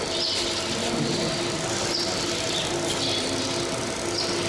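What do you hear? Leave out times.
Fiber laser marking machine running while it marks stainless steel: a steady hum.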